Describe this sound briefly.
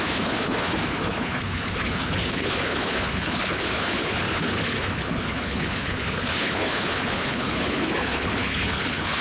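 Water lapping and wind buffeting the microphone over a low steady hum from a passing naval escort ship's engines.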